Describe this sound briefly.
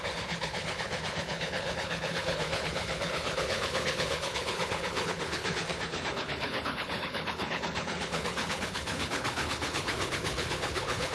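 Puffing Billy narrow-gauge steam train, led by NA class locomotive 12A with NGG16 Garratt 129 at the rear, working hard up the grade into Cockatoo, its fast exhaust chuffing mixed with wheels on the rails.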